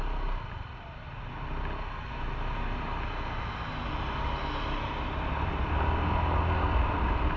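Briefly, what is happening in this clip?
Motorcycle riding on the road.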